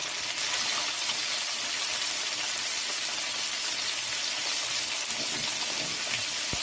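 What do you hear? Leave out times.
Tilapia frying in hot oil in a nonstick pan: a steady crackling sizzle throughout.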